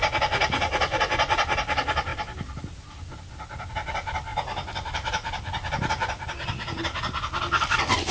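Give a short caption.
A dog in active labor panting rapidly.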